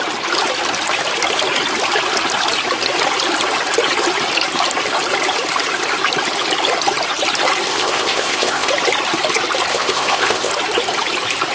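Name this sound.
stream water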